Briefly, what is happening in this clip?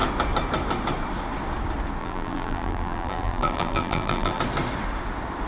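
Hyundai 225 crawler excavator's diesel engine running steadily under work.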